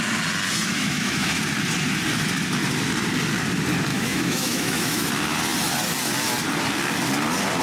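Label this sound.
motocross bikes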